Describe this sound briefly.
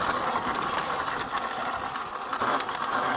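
Electric dirt bike ridden over a rocky trail: a loud, continuous clatter of the bike's frame and parts rattling and its tyres crunching over stones and dry leaves, full of sharp knocks.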